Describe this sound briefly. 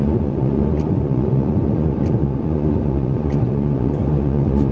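Steady roar of a small passenger jet's engines and airflow heard inside the cabin in flight.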